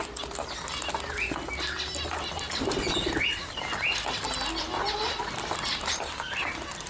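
A flock of Indian ringneck parakeets feeding together: scattered short, high calls and squawks mixed with many small sharp clicks and bursts of wing flapping.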